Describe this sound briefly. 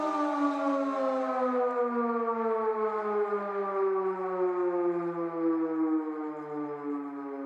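Hand-cranked siren wailing, several held tones sounding at once.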